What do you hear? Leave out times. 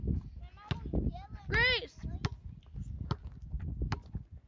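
Basketball bouncing on an asphalt court, with many sharp, irregular thuds as it is dribbled and shot.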